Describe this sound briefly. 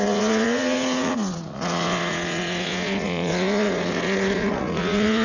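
Honda Blackbird inline-four motorcycle engine in a dune buggy, revving hard.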